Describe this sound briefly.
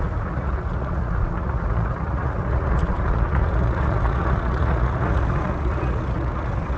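Steady rumble of a bicycle ride on city streets.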